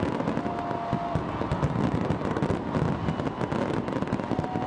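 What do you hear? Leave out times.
Fireworks display: a dense, continuous barrage of shell bursts and crackling, with a few brief whistling tones over it.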